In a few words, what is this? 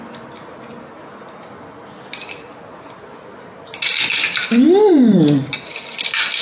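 ice in glass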